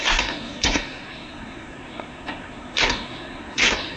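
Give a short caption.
Typewriter keys struck slowly one at a time: about seven sharp clacks at uneven intervals.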